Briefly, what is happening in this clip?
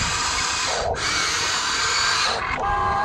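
Electric gear motors of a Huina RC excavator whining as it swings, moves its arm and drives on its tracks. The whine shifts in pitch and cuts in and out many times.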